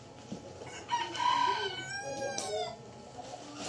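A rooster crowing once, one call of just under two seconds that starts about half a second in.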